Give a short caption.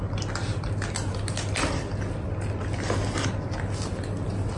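Pet monkey eating dried banana.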